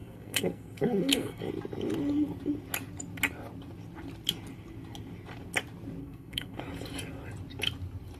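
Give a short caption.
Chewing saltwater taffy close to the microphone: sticky mouth clicks and smacks at an uneven pace as the candy clings to the teeth.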